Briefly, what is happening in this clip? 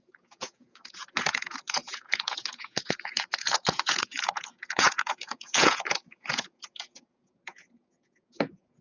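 Wrappers of 2020 Topps Gypsy Queen baseball card packs crinkling and tearing as the packs are opened by hand, in two long stretches.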